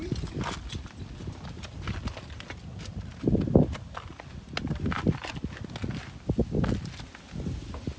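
Footsteps on a gravelly dirt path, irregular steps with a louder thud about three and a half seconds in.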